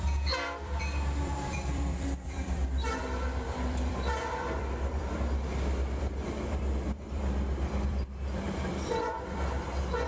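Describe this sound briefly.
Metra MP36PH-3S locomotive 411 sounding its Nathan Airchime P5 horn in several long blasts with short breaks as the commuter train approaches, getting louder.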